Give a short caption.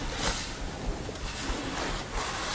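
Stiff card pages of an old photo album being handled and turned.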